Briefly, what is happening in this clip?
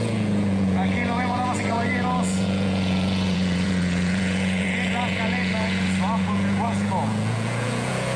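Four-cylinder engine of a 4x4 off-road truck roaring at high revs as it ploughs through a mud pit.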